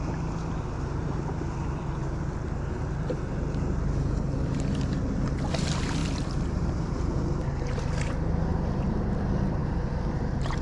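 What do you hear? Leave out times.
Wind on the microphone and water around the kayak under a steady low hum, while a hooked striped bass is fought.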